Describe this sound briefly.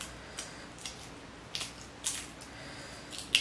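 A sauce-coated boiled shrimp being peeled by hand: scattered crisp cracks and clicks of shell breaking away, with soft wet squishing.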